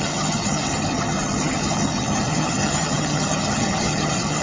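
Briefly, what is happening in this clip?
Kartar 4000 combine harvester running under load as it cuts paddy.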